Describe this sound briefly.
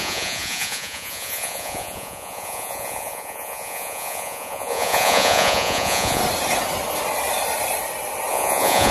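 Freight train cars rolling past at close range, their steel wheels rumbling and clattering on the rails, the loudness swelling and fading.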